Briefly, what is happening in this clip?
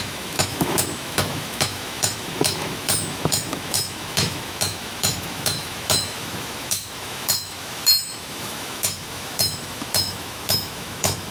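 Hand hammer striking a red-hot farrier's rasp on an anvil as the blade is forged.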